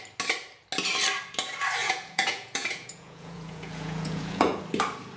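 A steel spoon scraping and knocking against a metal pot as mashed vegetables are scraped into the masala and stirred, in a quick run of sharp clicks and scrapes. A short low hum comes in about three and a half seconds in, then a few more knocks.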